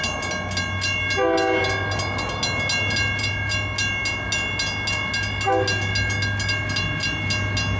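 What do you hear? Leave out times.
Railroad crossing bell ringing steadily as the Napa Valley Wine Train's locomotive sounds four horn blasts, the last the longest, for the grade crossing.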